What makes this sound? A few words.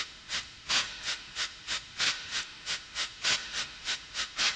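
steam locomotive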